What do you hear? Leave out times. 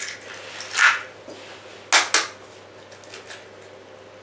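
Eggshells being cracked by hand and pulled apart over a well of flour.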